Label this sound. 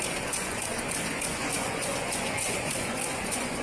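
jump rope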